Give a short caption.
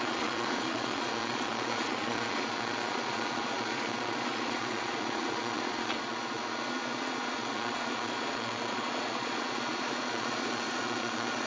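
Metal lathe running steadily during a thread-cutting pass.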